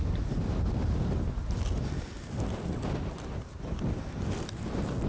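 Wind buffeting the microphone outdoors: an uneven low rumble that swells and drops in gusts.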